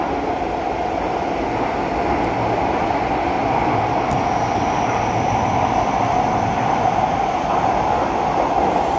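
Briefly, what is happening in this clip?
SMRT C151B metro train running between stations, heard from inside the carriage.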